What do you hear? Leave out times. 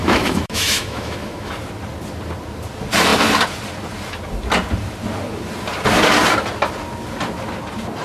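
A siren wailing.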